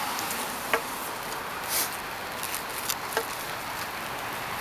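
Steady roadside background hiss with two brief clicks, about a second in and again some two and a half seconds later.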